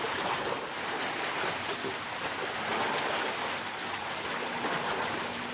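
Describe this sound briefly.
Wind buffeting the microphone over surf washing on the shore, rising and falling in swells.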